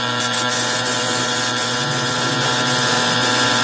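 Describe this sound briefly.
Steady motor hum with a high hiss of compressed air from a gravity-feed spray gun spraying finish onto wood.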